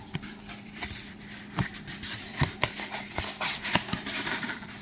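Oracle cards being handled: soft taps and light rustles of card stock as cards are moved and laid down, a handful of small clicks over a faint steady hum.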